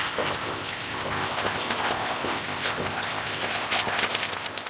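Sea surf washing against concrete breakwater blocks: a steady rushing with a low rumble beneath it, dropping away near the end.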